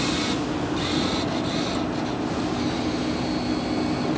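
Vending machine bill acceptor motor drawing in a paper banknote, whirring in short spurts near the start and again about a second in, over a steady low hum.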